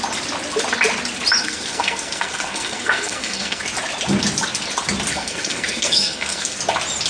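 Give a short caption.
Birds chirping: short, scattered calls throughout.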